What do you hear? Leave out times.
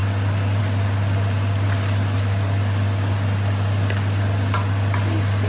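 Chicken and vegetables simmering in a steel wok over a steady low hum, with a few light clicks of a wooden spatula and chopsticks against the pan as they are stirred.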